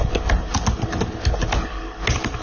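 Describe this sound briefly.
Typing on a computer keyboard: a quick, irregular run of key clicks as a word is typed.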